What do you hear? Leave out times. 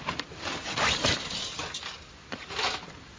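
Sheet-metal panels of a Winnerwell folding tent stove clinking and knocking as it is lifted out of its carry bag and unfolded, with handling rustle in between.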